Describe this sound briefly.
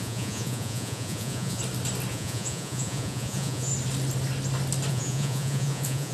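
Steady rain falling, with scattered close drops ticking and a few short high chirps.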